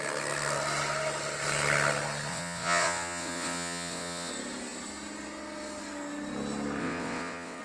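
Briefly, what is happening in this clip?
Align T-Rex 700 radio-controlled helicopter flying circuits, its rotor and drivetrain whine continuous and shifting in pitch.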